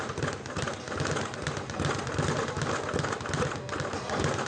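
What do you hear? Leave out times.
Speed bag being punched without a break: a rapid, steady rattle of the leather bag rebounding against its platform.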